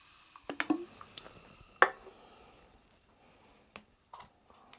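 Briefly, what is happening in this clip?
Fizzy Fanta Fruit Twist poured from a can into a drinking glass.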